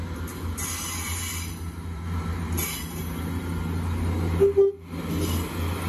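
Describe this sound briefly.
A Class 158 diesel multiple unit running into the platform, its diesel engines rumbling louder as it nears.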